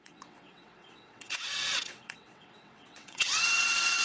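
Hilti SID 14-A 14.4 V brushless cordless impact driver run free on the trigger as a function test: a short spin-up whine about one and a half seconds in, then from near the end a second, longer run that settles into a steady high whine. Light trigger clicks between the runs.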